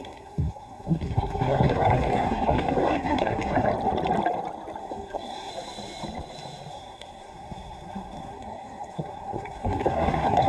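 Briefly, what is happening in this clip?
Scuba regulator exhaust bubbles heard underwater through a camera housing.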